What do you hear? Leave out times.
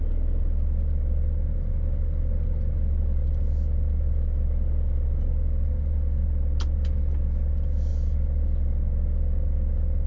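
Scania S500 truck's V8 diesel engine running steadily at low revs, a heavy low drone heard from inside the cab.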